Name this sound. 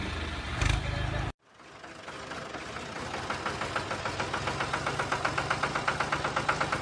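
tractor engine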